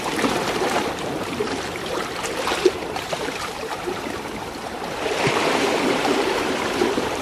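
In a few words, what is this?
ocean waves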